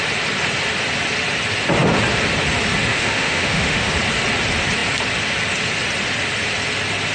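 Steady rain with a sudden thunderclap a little over one and a half seconds in that rumbles away over the next couple of seconds.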